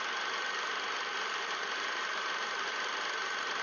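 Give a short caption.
8mm film projector running: a steady mechanical whirr with a constant high whine, unchanging throughout.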